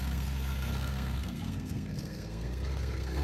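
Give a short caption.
Backpack brush cutter's small engine running as it cuts grass, its pitch rising and falling as the throttle is worked.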